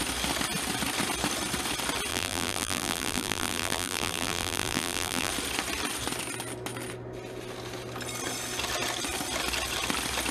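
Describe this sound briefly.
Coin counting and sorting machine running, a steady clatter of coins, mostly quarters, rattling through its spinning disc and sorter.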